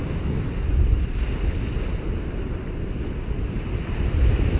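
Wind gusting on the microphone over small waves breaking and washing up a sandy beach.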